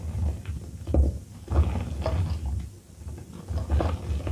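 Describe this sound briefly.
Hands crushing and crumbling soft reformed gym chalk blocks into loose chalk powder: irregular soft crunches and crumbles over dull low thuds.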